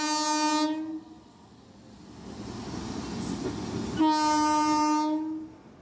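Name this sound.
train horn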